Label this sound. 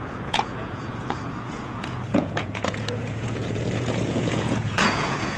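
inline skates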